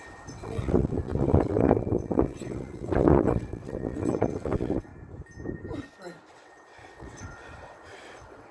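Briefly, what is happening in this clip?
A man breathing hard in repeated loud gusts while doing a fast set of pull-ups on a wall-mounted bar.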